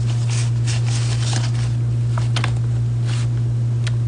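Trading cards being leafed through by hand, sliding against one another in a series of short, soft brushing strokes, over a steady low hum.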